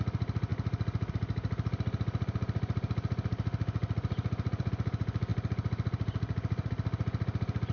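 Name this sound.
motorcycle engine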